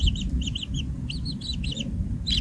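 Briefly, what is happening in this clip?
Kingfisher nestlings giving begging calls in the nest burrow.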